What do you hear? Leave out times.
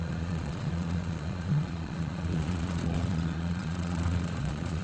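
Inside a moving Solaris Trolino 12 trolleybus: the steady rumble of the ride, with the electric drive's faint whine slowly shifting in pitch as speed changes.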